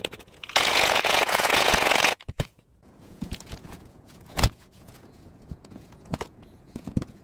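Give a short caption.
A plastic cat-treat pouch being handled over a jar of dry kibble, crinkling and rustling.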